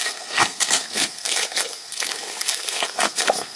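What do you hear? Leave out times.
Rubber boots treading and kneading wet soil mixed with straw, with irregular squelches and sucking as the feet sink and pull out of the mud.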